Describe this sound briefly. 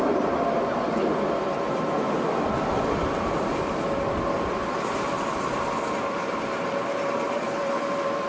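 Boeing 747-8's four GEnx jet engines at takeoff power as the airliner rolls down the runway, lifts off and climbs away.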